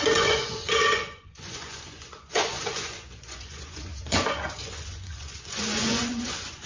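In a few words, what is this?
plastic packaging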